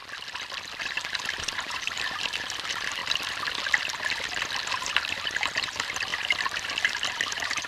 Lithuania, Utena, on the first ice
contact microphone on the first ice in the rivers turn
17 January, ~15:00